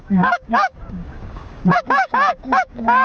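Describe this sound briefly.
Goose honking and clucking: loud, rapid strings of short honks, in bursts separated by brief pauses.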